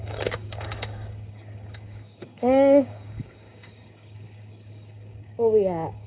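Sharp clicks and a metallic rattle from a tape measure being handled and its blade pulled out, in the first second. A short hummed voice sound follows about three seconds in and another near the end, over a low steady hum.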